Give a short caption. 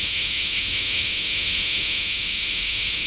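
A loud chorus of summer cicadas: a dense, steady, high-pitched buzzing that never lets up.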